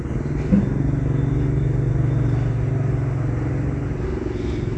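A motor vehicle engine running nearby, a steady low hum that strengthens after a light tap early on and eases off near the end.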